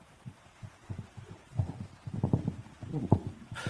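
Handheld microphone handling noise: soft, irregular low thumps and bumps as the microphone is picked up and brought to the mouth, growing busier in the second half.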